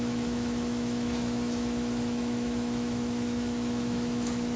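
Steady electrical hum: one low tone with a fainter tone an octave above it, unchanging throughout.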